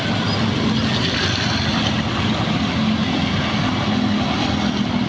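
A vehicle's engine running steadily as it drives through floodwater, a constant low hum under an even rushing noise of water.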